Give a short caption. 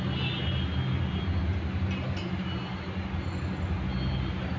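Steel ladle serving thick payesh from a steel pot into a glass bowl.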